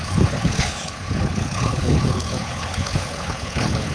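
JCB 3DX backhoe loader's diesel engine running with a low, throbbing sound, with a few short metallic knocks scattered through.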